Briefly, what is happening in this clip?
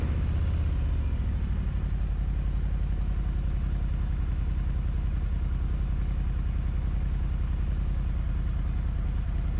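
Harley-Davidson Low Rider S V-twin starting through its stock exhaust.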